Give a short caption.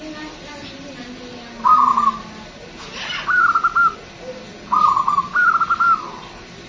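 Zebra dove (local perkutut) cooing.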